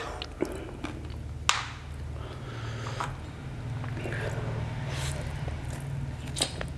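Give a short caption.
Close-miked eating sounds of a person chewing mouthfuls of spicy instant fried noodles (Mie Sedap Salero Padang), slurping strands in from chopsticks. Wet mouth smacks come as many short, irregular clicks.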